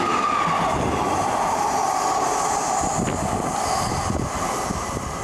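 Class 159 Express Sprinter diesel multiple unit moving past and away along the platform, its underfloor diesel engines running with a steady whine over the rumble of wheels on rail. The sound fades slightly near the end as the train draws away.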